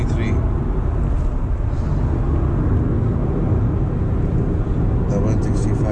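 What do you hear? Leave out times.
Steady low road and tyre rumble inside the cabin of a moving Honda City e:HEV hybrid sedan, with a person's voice heard now and then over it.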